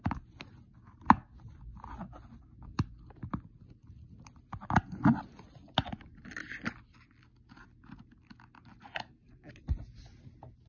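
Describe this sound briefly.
Hard plastic handling noise as an anime figure and its pink plastic display base are moved and fitted together: scattered sharp clicks and taps between short scraping, rustling stretches.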